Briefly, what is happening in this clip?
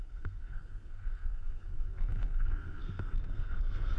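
YT Capra full-suspension mountain bike riding fast down a rough dirt and rocky trail, heard through a GoPro's microphone: wind buffeting the mic and tyres rolling over the ground, with scattered knocks and rattles from the bike.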